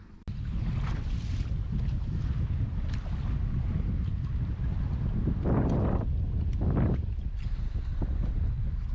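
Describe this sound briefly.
Wind buffeting the microphone on a moving boat.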